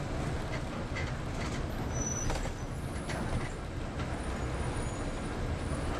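Double-decker city bus running: a steady engine and road rumble with scattered rattles and clicks, and a short high squeak about two seconds in.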